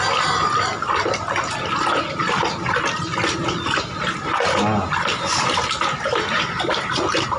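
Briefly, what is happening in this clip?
A wooden stick stirring water round in a plastic bucket: continual sloshing and splashing, with irregular clicks and knocks as the stick works through it.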